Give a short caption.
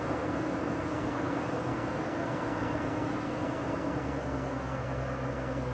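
Diesel engine of a JCB 714 articulated dump truck running, its revs stepping up and down as it backs onto the dam and tips its load of dirt.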